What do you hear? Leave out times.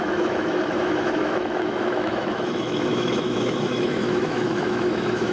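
Vitamix E320 Explorian blender running steadily on speed 3, blending frozen fruit and açaí puree, with a steady motor hum.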